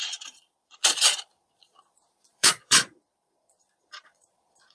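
Hard parts of a rotating jewelry organizer being handled and fitted together: light rattles and clinks in the first second and a half, then two sharp knocks close together about three seconds in, followed by faint ticks.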